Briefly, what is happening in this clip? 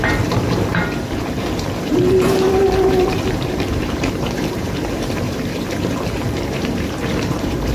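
Wooden spoon stirring pieces of cow foot in a steaming metal pot, with repeated scrapes and knocks against the pot over the steady hiss of the pot cooking on the stove.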